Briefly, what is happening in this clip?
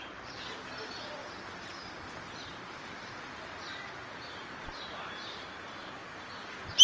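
Yellow-headed caracara calling.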